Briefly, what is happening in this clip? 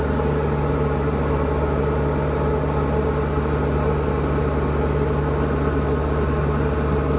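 Diamond DA40 single-engine light aircraft's engine and propeller droning steadily in flight, heard from inside the cockpit.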